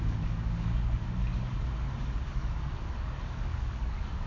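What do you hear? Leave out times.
Steady low outdoor rumble of distant road traffic.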